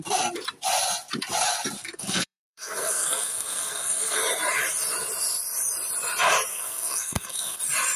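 Gas torch hissing steadily as its flame plays on an engine's crankshaft pulley, with a couple of sharp clicks about two-thirds of the way through. Voices come before it.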